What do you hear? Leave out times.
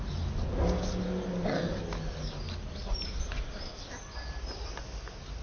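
Sealyham Terrier puppies growling as they play-fight.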